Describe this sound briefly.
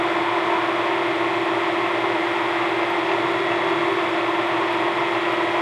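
Electric shop machinery running steadily: a constant motor hum with a steady whine over a rushing hiss, starting abruptly.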